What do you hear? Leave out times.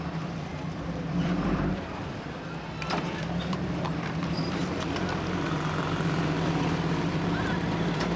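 Street traffic: vehicle engines running and passing.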